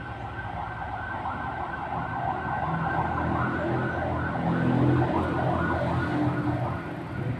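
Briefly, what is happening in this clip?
A siren wailing with a wavering pitch over a low, steady rumble.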